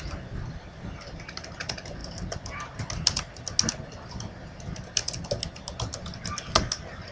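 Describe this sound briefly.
Computer keyboard being typed on.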